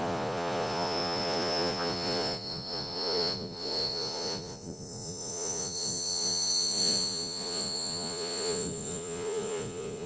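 Steel wheels of a Stadler Allegra narrow-gauge motor coach and its train squealing through a tight curve, over the rumble of the train rolling. Several high-pitched squeals set in about half a second in and overlap and shift, with a lower whine joining partway through. The squeal comes from the wheels rubbing against the rails in the narrow curve.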